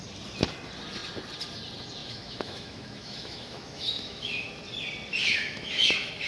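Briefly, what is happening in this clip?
Birds calling outdoors: scattered short calls over a steady low background.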